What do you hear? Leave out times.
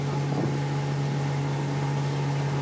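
Motorboat engine running steadily with a constant low hum over hiss.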